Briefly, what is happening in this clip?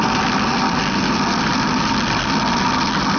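Steady rush of wind buffeting a bike-mounted camera on a fast road-bike descent, mixed with tyre noise on asphalt, with a thin steady whistle underneath.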